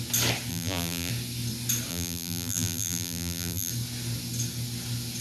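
Homemade barbell giving light, irregular metallic clicks and ticks as it is lifted from the floor and held at the thighs, over a steady low electrical hum.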